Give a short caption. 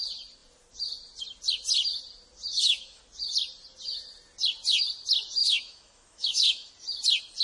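House sparrow chirping.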